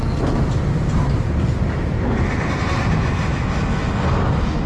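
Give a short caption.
Southend Pier Railway train pulling in along the pier track: a steady low rumble of the train on the rails.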